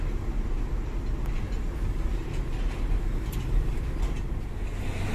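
Mitsubishi Fuso Fighter dump truck's diesel engine running, heard from inside the cab as a steady low rumble that grows louder near the end.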